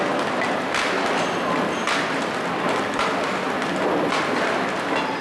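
Horizontal flow-wrapping (pillow packing) machine running steadily, with a sharp click about once a second, one per cycle, as each pack of switch sockets is sealed and cut.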